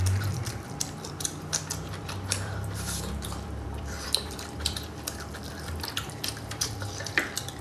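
Eating sounds at a table: scattered wet clicks of chewing and lips, with light taps of a metal fork and spoon on a plate.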